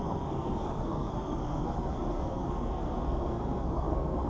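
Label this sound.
wind noise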